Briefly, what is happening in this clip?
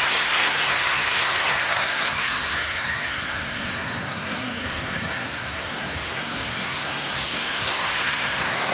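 Several model trains running at once on floor track.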